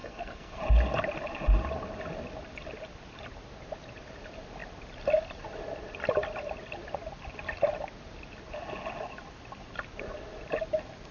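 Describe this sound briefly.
Muffled underwater sound picked up by a GoPro in its waterproof housing while snorkeling: water gurgling and sloshing with scattered small clicks.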